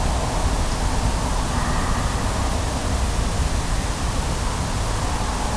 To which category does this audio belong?
Soundscapes > Nature